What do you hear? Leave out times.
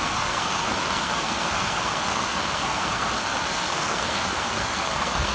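Mountain stream water running over rocks: a steady, even rushing.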